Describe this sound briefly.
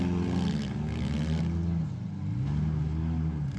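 Engines of several compact demolition derby cars revving up and down again and again, their pitch climbing and dropping.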